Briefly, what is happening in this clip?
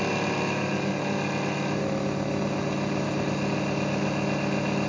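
SilverCrest hand blender motor driving the chopper attachment's blade in an empty bowl.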